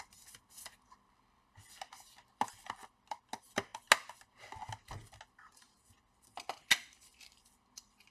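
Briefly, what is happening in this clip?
Clicks, knocks and scrapes of a laptop's metal bottom cover being fitted and pressed into place by hand.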